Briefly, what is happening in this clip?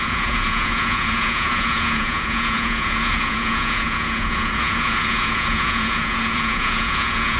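Steady rush of wind and road noise from a vehicle driving at highway speed, heard from a camera mounted on its hood, with a steady low hum underneath.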